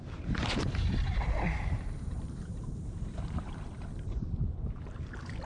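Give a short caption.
Wind buffeting an action-camera microphone on an open shoreline, a steady low rumble that rises and falls.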